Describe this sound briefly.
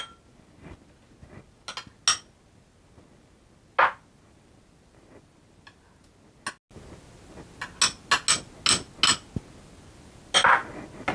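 Metal spoon clinking and scraping against a stainless steel mixing bowl and small glass prep bowls as chopped ingredients are tipped in and stirred into guacamole.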